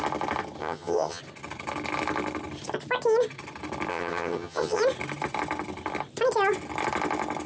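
A woman counting softly under her breath, four short words spaced about one and a half to two seconds apart, over a continuous rustle of paper banknotes being handled.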